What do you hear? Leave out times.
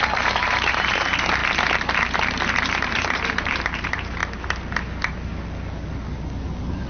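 Large stadium crowd applauding.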